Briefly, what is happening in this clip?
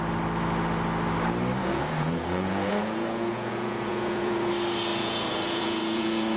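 Old circular sawmill running, the engine that drives the blade pulling steadily under load as the blade cuts through a pine log.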